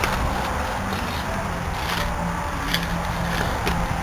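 Steady background noise with a faint low hum and a few light knocks or clicks.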